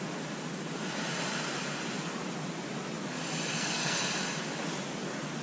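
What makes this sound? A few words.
breathing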